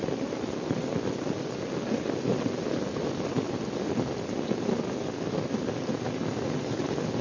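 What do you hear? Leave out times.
Steady rain on a car's windows and roof, heard from inside the car as an even, deep rushing hiss.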